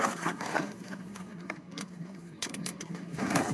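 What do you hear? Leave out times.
Metal hand tools clinking and rattling against the van's front suspension and hub in short, irregular bursts of clicks while bolts are refitted.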